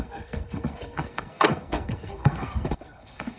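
Ostrich feet thudding irregularly on packed dirt as the birds run and twirl, with one louder knock a little before the middle.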